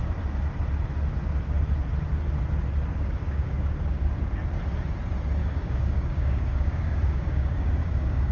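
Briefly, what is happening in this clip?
Diesel engines of Peterbilt semi tractors running as the trucks drive past one after another, a steady low drone.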